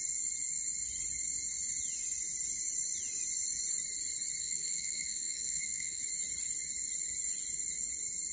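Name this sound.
cicada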